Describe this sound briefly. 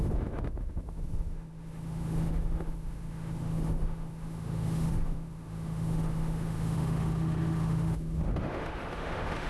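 Motorboat engine running steadily at cruising speed, a constant hum, mixed with wind buffeting the microphone and water rushing past the hull.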